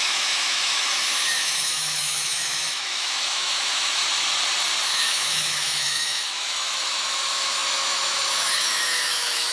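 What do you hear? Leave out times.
Electric angle grinder running and grinding steel held in a vise: a steady motor whine under a loud grinding hiss.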